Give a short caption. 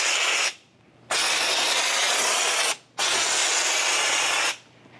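Compressed-air bedliner spray gun hissing as it lays on a texture coat, in long bursts broken by several short stops.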